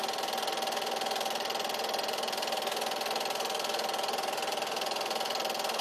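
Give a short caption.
8mm film projector running, a steady mechanical sound with a constant hum and no change in pace.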